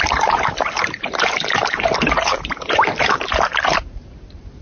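Water splashing and trickling around a canoe paddle as the canoe is paddled away from shore. The sound cuts off suddenly about four seconds in.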